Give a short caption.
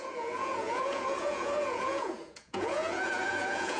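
Brandt stand mixer's motor running as its hook kneads brioche dough.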